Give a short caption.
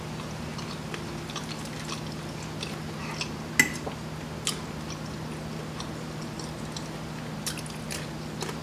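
A person chewing and eating breakfast food: wet mouth sounds with scattered sharp clicks.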